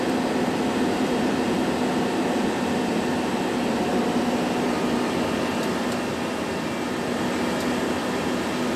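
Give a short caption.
Wheeled asphalt paver's diesel engine and machinery running loud and steady at close range while it lays bituminous hot mix.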